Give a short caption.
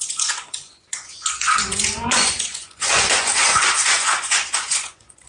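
Plastic snack wrapper crinkling as it is handled, with a few short squeaky calls from a baby monkey.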